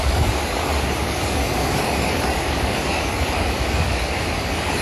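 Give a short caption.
Small waves washing in on a sandy shore, a steady hiss of surf.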